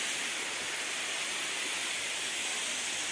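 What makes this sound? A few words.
stream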